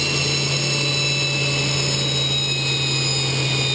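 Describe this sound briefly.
TA-4J Skyhawk's Pratt & Whitney J52 turbojet heard from inside the closed cockpit: a steady loud whine.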